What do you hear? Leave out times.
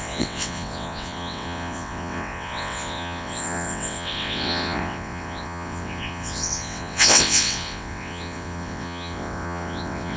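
A 3 wood striking a golf ball off the fairway turf.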